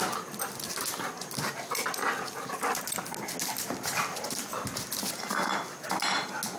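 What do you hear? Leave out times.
Two dogs play-wrestling.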